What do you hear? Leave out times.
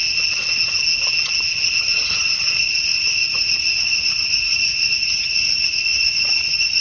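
Insects droning steadily at a high pitch, one unbroken buzz. Soft clicks of eating run underneath.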